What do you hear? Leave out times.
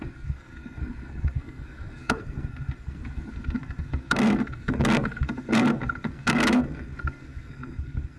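Water rushing along the hull of a Farr 280 racing sailboat driving hard under sail, with wind buffeting the microphone.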